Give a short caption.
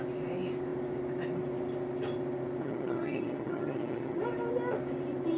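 A steady low drone, made of several level tones, under faint background voices.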